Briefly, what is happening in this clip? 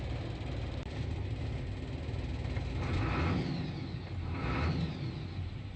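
30-plus-year-old Hino Ranger 5-ton truck's diesel engine, heard from inside the cab, running with repeated throttle blips.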